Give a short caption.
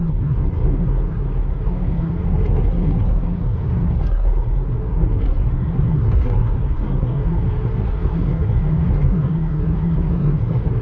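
Renault Espace's 2.0-litre turbocharged four-cylinder petrol engine running on the move over steady road rumble.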